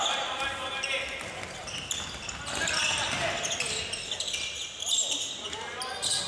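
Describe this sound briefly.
A basketball being dribbled and bounced on a hardwood gym floor during live play, amid players' and spectators' shouts.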